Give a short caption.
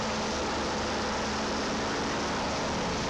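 Rescue helicopter hovering close by: the loud, steady running of its turbine engines and rotors, with no pause or change.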